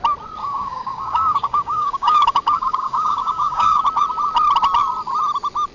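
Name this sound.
zebra dove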